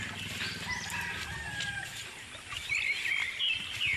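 Birds chirping and calling, with many short repeated chirps, over a low droning hum that fades out about two seconds in.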